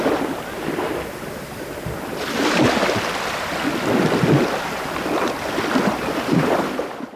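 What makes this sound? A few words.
water lapping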